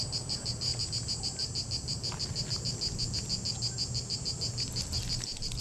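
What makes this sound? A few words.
insects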